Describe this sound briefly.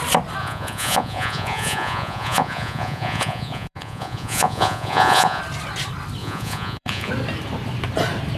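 Steel cleaver chopping on a wooden chopping board.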